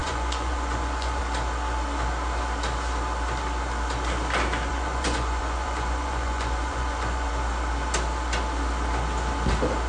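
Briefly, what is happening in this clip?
Direct-to-garment printer running: a steady machine hum.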